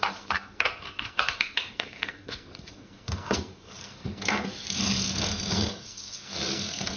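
Close-up hand sounds of skin cream being handled and rubbed on a head, with quick clicks and crackles, then two bursts of hiss from water spraying into a salon wash basin near the end.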